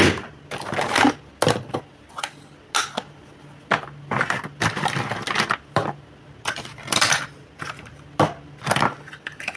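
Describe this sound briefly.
Hard plastic toy kitchen pieces (pots, plates, utensils and toy fruit) clicking and clattering as they are picked up, knocked together and set down on a table. The clicks and knocks come in irregular clusters with a few short lulls.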